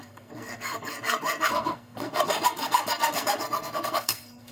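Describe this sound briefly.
A hand file rasping at the cut end of a plastic 20-pin power connector housing held in a vise, trimming it down to the wall. Quick back-and-forth strokes in two runs.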